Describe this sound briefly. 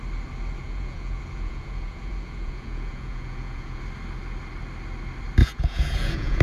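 Jet boat engine running steadily, a continuous low rumble, with wind buffeting the microphone.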